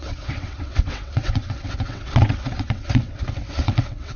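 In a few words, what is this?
paper towel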